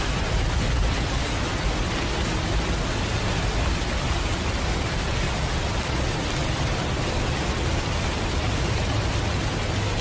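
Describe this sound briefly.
Heavy rain falling steadily.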